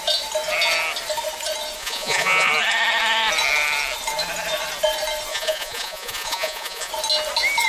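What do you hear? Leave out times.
Sheep and lambs in a pen bleating.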